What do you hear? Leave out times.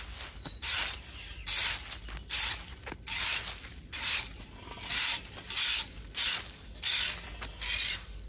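Dry fallen leaves being swept with a short-handled hand brush over pavement and a storm-drain grate.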